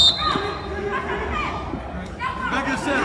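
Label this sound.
whistle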